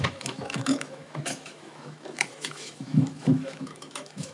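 Irregular clicks, taps and dull knocks of handling and movement, with a faint steady hum underneath.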